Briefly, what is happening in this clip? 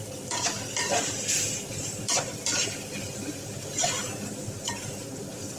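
Stainless steel spoon stirring sliced onions frying in oil in a metal pan.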